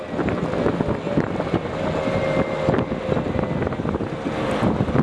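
Type 96 Wheeled Armoured Personnel Carrier's diesel engine running as the eight-wheeled vehicle drives along, heard from the open roof hatch with wind buffeting the microphone. Metal fittings rattle and clank throughout, and a steady whine comes in about two seconds in and lasts a few seconds.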